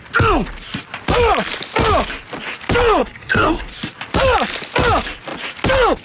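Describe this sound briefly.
Looped, edited punch sounds.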